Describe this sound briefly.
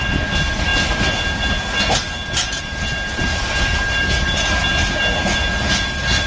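Loaded coal hopper cars of a freight train rolling past at close range: a steady wheel-on-rail rumble with clickety-clack over the rail joints, and a steady high-pitched tone over it.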